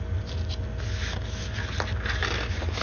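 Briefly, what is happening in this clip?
Bamboo leaves being handled and folded, a run of irregular dry rustling, crinkling and short tearing strokes.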